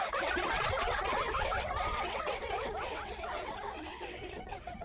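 A group of girls laughing and giggling together, many voices at once, dying down toward the end.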